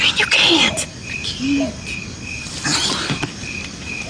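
Crickets chirping steadily, about two to three short high chirps a second, with a few soft voice sounds and brief noises mixed in.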